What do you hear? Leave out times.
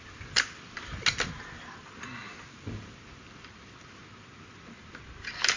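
Hatsan 135 QE Vortex .30-calibre break-barrel gas-piston air rifle being cocked, loaded and fired: a few sharp metallic clicks as the barrel is broken open and later snapped shut.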